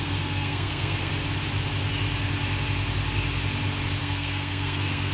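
Steady low mechanical hum with a faint hiss: room background noise, unchanging throughout.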